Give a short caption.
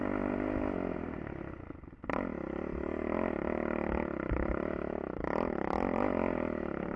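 Yamaha YFZ450 ATV's single-cylinder four-stroke engine running over rough trail, its pitch rising and falling with the throttle.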